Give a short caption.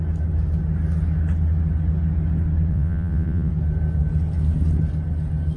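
Steady low rumble of the surrounding city, with a faint thin tone above it.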